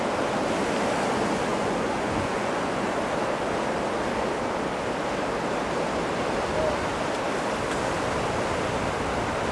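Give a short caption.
Sea surf and wind on the microphone, a steady noise with no clear train sound standing out.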